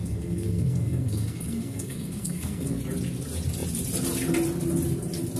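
Tap water running and splashing steadily, poured over a chest freezer's thick ice to melt it while defrosting.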